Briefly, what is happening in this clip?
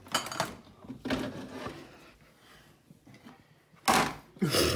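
Plates and plastic food containers knocked and shuffled about on refrigerator shelves, a run of sharp clatters.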